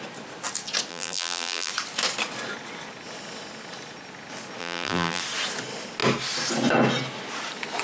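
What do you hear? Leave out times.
Handling noises on a wooden workbench: the paper backing of double-sided tape rustling and crinkling as it is peeled and handled, among scattered clicks and taps.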